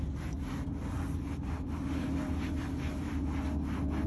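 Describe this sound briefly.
Microfiber towel rubbing over a textured plastic interior door panel in a run of quick wiping strokes, buffing vinyl-and-plastic protectant into scuffed trim.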